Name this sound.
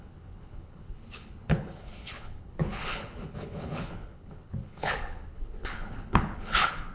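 taping knife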